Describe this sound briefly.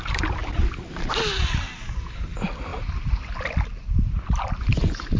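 Shallow salt water sloshing around a wading angler's legs.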